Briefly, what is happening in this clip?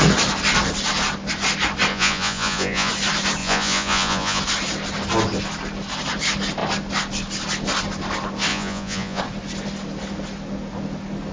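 Paintbrush strokes scratching and rubbing across a stretched canvas, many short strokes one after another, over a faint steady hum.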